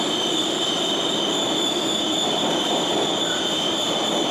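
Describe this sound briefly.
Inside an R142A subway car running at speed through the tunnel.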